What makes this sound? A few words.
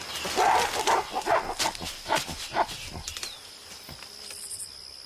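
gorilla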